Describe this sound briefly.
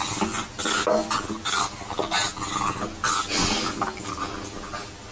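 A pug carrying a long stick crosswise in its mouth, the stick knocking against the green metal gate uprights as it tries to get through.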